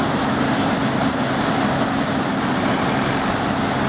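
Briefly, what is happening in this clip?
Vintage Caterpillar diesel crawler tractor running steadily as it tows a Holt Model 36 combine harvester through stubble. Even machine drone with no changes.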